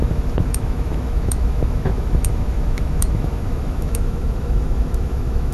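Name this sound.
ratchet mechanism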